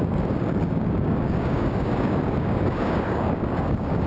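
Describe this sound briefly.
Loud, steady rush of wind buffeting the helmet camera's microphone, mixed with the snowboard hissing through deep powder as the rider goes at speed.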